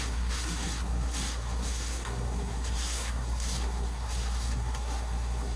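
Shop towel rubbing over the main bearing saddles of an LS engine block in short, irregular wiping strokes, cleaning the bearing seats dry before the main bearings go in. A steady low hum runs underneath.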